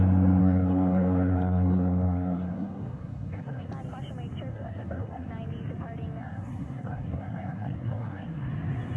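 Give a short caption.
A twin-engine propeller plane's engines drone with a steady low hum, pulsing slowly as the two engines drift in and out of step.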